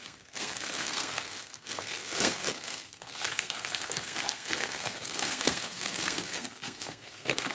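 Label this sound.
plastic bag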